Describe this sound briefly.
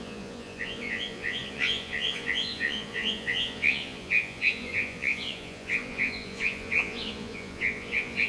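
Honey bees buzzing at the flowers, a steady low hum, while small birds chirp and trill in quick runs of repeated notes.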